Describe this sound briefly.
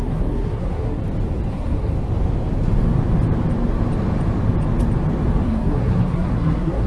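Opel Vivaro 1.9 CDTI four-cylinder turbodiesel van on the move: steady engine running under way with road and tyre noise.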